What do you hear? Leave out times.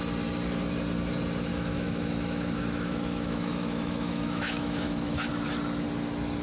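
Steady low mechanical hum, like a motor running somewhere near.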